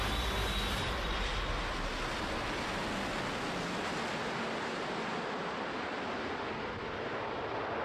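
Twin-engine jet airliner passing low overhead: a steady rush of jet engine noise that grows duller and fainter over the last few seconds as it moves away.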